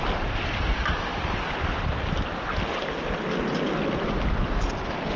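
Wind noise on the microphone over small waves washing across shallow water on a sandy beach.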